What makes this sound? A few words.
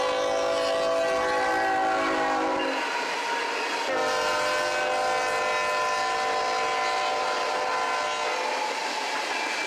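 train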